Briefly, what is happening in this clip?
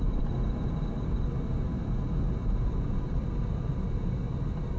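Steady low rumble of a car's engine and tyres heard from inside the cabin while driving.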